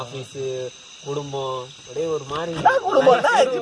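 Men talking, louder from about halfway through, over a steady high-pitched chirring of crickets.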